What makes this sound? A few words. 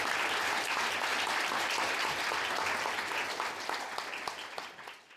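audience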